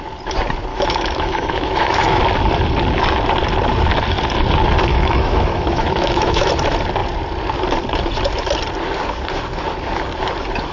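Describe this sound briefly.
Mountain bike ridden along a dirt singletrack, heard from a camera mounted on the bike or rider. Tyres rolling on dirt and wind rumbling on the microphone run throughout, with the bike rattling over rough ground and a few sharp knocks.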